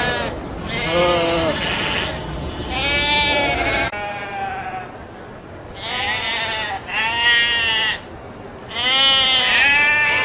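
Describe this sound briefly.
Sheep bleating again and again, wavering calls, some lower-pitched and some higher.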